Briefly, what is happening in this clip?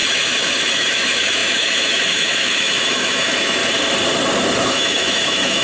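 Monarch engine lathe turning a pulley hub.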